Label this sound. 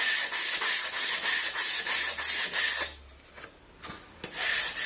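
sanding block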